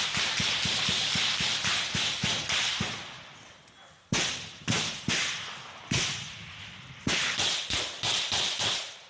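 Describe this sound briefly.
Automatic small-arms fire.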